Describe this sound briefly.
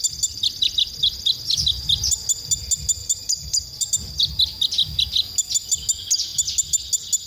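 Male kolibri ninja (purple-throated sunbird) singing high, rapid twittering phrases.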